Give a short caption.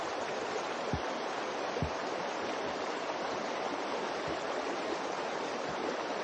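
Muddy floodwater rushing over a wide gravel riverbed.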